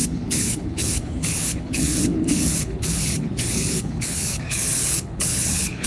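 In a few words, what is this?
spray paint can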